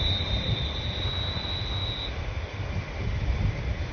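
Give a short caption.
London Northwestern Railway Class 350 electric multiple unit moving slowly past: a steady low rumble of wheels on rail, with high-pitched tones that start and stop several times.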